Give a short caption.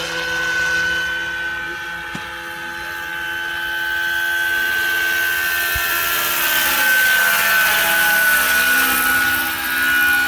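Electric large-scale Vario BO 105 model helicopter flying, with the steady whine of its motor and rotors.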